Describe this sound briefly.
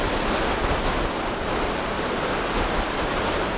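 Ocean surf breaking steadily.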